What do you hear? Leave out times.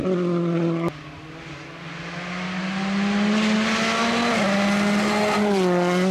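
Turbocharged four-cylinder rally cars, a Hyundai i20 and a Citroën C3, driven flat out past the camera one after another. The engines hold high revs, with quick dips and climbs in pitch at gear changes and lifts, and the sound breaks off abruptly several times between passes.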